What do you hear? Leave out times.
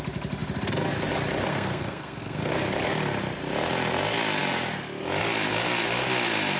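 Yamaha Warrior YFM350 ATV's single-cylinder four-stroke engine idling steadily.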